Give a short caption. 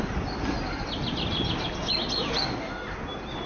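Outdoor street ambience.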